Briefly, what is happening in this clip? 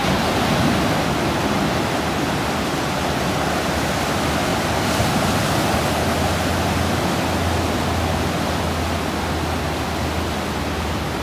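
Small ocean waves breaking and washing up a sandy beach.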